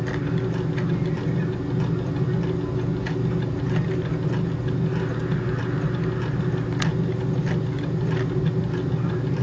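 A steady low hum, with light ticks scattered irregularly through it.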